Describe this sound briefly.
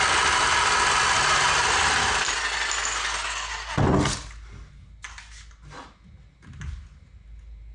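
Jigsaw cutting through a wooden dowel in two runs.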